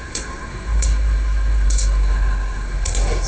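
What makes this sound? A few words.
computer clicks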